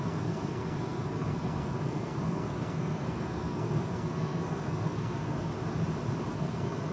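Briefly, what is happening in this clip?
Steady cabin noise of an Airbus A340-300 airliner at cruise altitude: a constant low rush of engine and airflow noise, with a thin steady tone above it and a few faint ticks.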